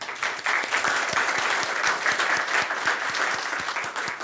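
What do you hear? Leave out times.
An audience applauding.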